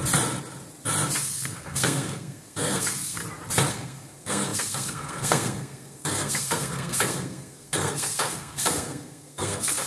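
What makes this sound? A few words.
spot welder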